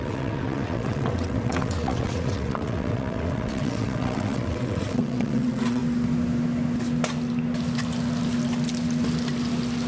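A steady machine hum over a low rumble, with scattered clicks and clatter. The hum weakens just after the start and comes back strong about five seconds in.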